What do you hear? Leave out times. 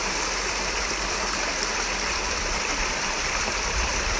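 Shallow rocky creek running over stones: a steady rush of flowing water.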